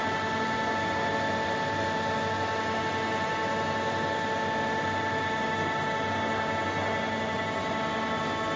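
Mazak AJV35-60 vertical machining centre running, a steady high whine of several even tones over a machinery hum and hiss, with no change in pitch or level.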